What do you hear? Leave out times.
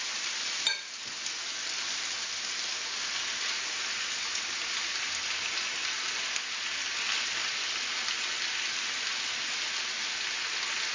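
Fish fillets frying in a pan of tomatoes and peppers: a steady sizzle.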